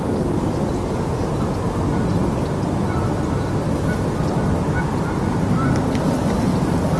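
Steady low outdoor rumble with a few faint, short distant bird calls now and then.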